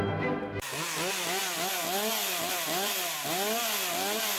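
Petrol chainsaw engine revving, its pitch rising and falling over and over, cutting in about a second in and stopping abruptly at the end.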